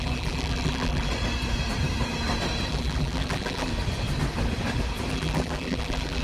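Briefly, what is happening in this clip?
Freight train of open-top coal cars rolling past: a steady rumble of steel wheels on rail, with wheels clicking over rail joints now and then.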